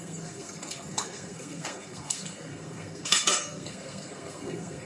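Metal spatula scraping and clanking against a stainless steel wok during stir-frying: a few scattered strikes, the loudest a quick double clank a little past three seconds in.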